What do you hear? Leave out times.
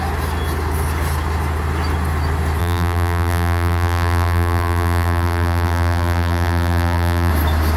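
A LiuGong crawler bulldozer's diesel engine running under load as the blade pushes rocky soil.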